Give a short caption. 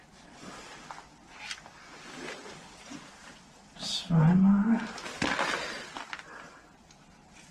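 Scattered metallic clinks and knocks of a wrench and bolts as the bolts of a Fendt tractor's PTO shaft cover are backed out.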